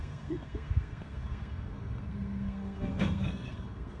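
Garbage truck's diesel engine running, a low steady hum, with a brief click about three seconds in.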